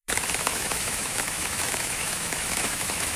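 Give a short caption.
Steady rain falling and pattering on surfaces, an even hiss of many drops.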